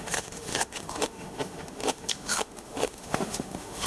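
Close-up chewing of crunchy papaya salad with crisp lotus stems: irregular wet crunches and mouth clicks.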